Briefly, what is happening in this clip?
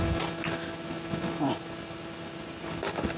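A nylon gill net being handled on wet concrete while climbing perch are picked out of it: scattered clicks and rustles.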